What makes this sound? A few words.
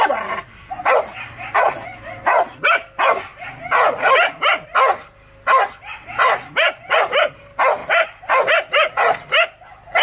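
dog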